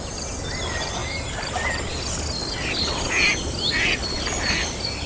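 Outdoor nature ambience: insects buzzing steadily, with a few bird whistles and then a bird calling over and over, about five times in the second half, over a low steady rumble.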